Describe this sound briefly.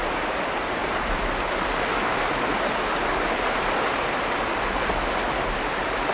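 Steady rushing water: an even hiss with no separate drops or splashes standing out.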